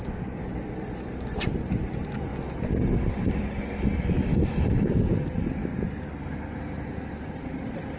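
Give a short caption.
Wind rumbling on the microphone.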